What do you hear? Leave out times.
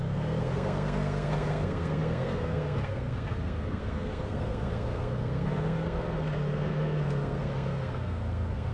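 Can-Am Maverick X3 UTV engine heard from the driver's seat, running steadily.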